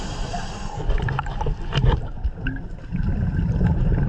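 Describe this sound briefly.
Underwater sound of a scuba diver breathing through a regulator.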